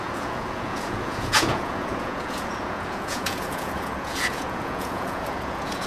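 Steady kitchen background noise, with a sharp knock about one and a half seconds in and a few lighter clicks after it, from a stainless steel pan being handled.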